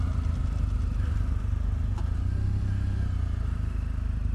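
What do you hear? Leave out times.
Motorcycle engine running steadily at low speed as the bike rides off slowly.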